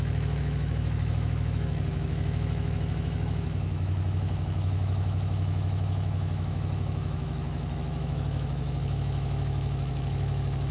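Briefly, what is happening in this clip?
Megalodon monster truck's engine idling loudly and steadily as the truck creeps and turns at low speed.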